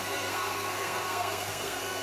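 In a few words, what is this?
CNC milling machine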